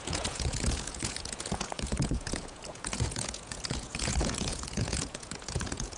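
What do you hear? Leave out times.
Irregular crunching and rustling: a person shifting about and handling gear in deep snow, with scattered soft crunches and clicks and no steady rhythm.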